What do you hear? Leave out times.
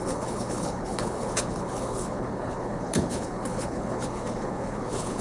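Tarot cards being handled: light taps and slides as cards are set down and picked up.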